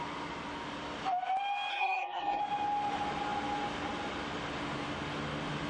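Steam whistle of GWR 6400-class pannier tank No. 6430 gives one long, steady blast starting about a second in and fading out about three seconds later. It is heard over the steady noise of the steam locomotive.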